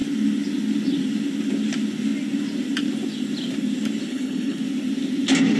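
A steady low hum, with faint bird chirps above it and a sharp knock about five and a half seconds in.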